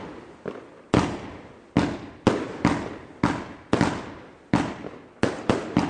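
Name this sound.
fireworks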